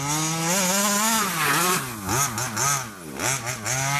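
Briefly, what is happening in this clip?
Two-stroke petrol engine of a 1/5-scale Maverick Blackout MT RC monster truck, fitted with a DDM Racing tuned pipe, revving up and down again and again as the truck is driven.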